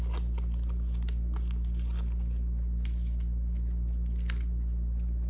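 Clear plastic binder sleeves and photocard sleeves crinkling and clicking in short scattered crackles as a photocard is slid into a binder pocket, over a steady low hum.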